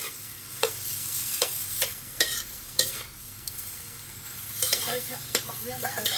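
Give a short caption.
A spatula scraping and knocking against a wok, with many sharp irregular clacks, while squid rings are stir-fried. The oil sizzles steadily underneath.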